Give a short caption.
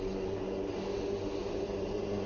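2002 Suzuki GSX-R600's inline-four engine at low speed.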